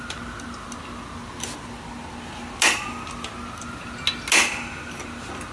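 Piezo spark igniter of a Bluu 20,000 BTU portable propane heater snapping twice, about a second and a half apart, as the control knob is held in and turned to pilot to light the pilot flame. A few fainter ticks come between.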